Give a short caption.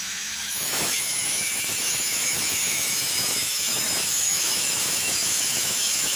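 Handheld angle grinder grinding the steel tube frame of a motorcycle cart, a steady loud grinding noise with a thin high whine.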